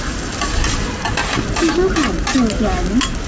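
Metal spatula and tongs scraping and clicking against a flat griddle pan in quick, irregular strokes while an egg and shredded-potato filling sizzles in oil. A voice rises and falls in the background partway through.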